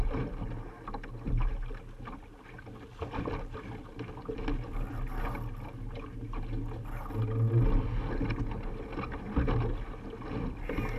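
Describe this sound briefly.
Water rushing and splashing along the hull of a Laser sailing dinghy under way, picked up close by a deck-mounted camera, with a low rumble and scattered knocks that come and go irregularly.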